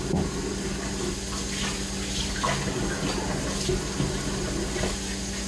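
Kitchen sink tap running as raw turkey wings are rinsed under it, with small splashes. Two sharp knocks right at the start.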